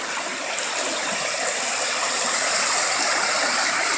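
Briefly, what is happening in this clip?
Water rushing over a rocky cascade: a steady full rush of white water.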